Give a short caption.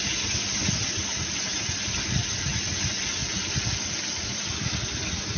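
Fish pieces frying in hot oil in a black kadai: a steady sizzle, with a low, uneven rumble beneath it.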